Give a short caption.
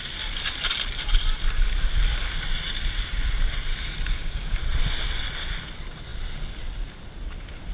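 Wind buffeting an action camera's microphone while skiing.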